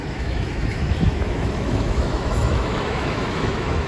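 Riding a motorcycle: a low, uneven rumble of vehicle and road noise.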